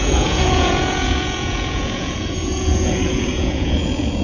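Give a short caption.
Align T-Rex 450 SE V2 electric RC helicopter in flight: a steady whine from its motor and gears over the whoosh of the rotor blades.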